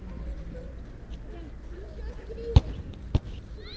Molėtai, Lithuania, at the lake
a soundscape at the frozen lake